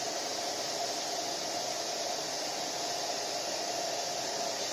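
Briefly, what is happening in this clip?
1325 ATC CNC router running, a steady, even whir of its spindle and machine motors with no changes in pitch or level.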